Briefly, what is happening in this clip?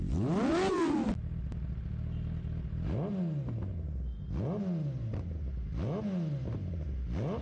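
Kawasaki Ninja ZX-10R's inline-four engine revved over and over while the bike stands still.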